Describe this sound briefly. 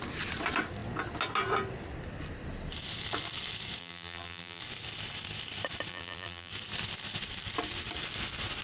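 Cooking utensils clinking and scraping against a pan.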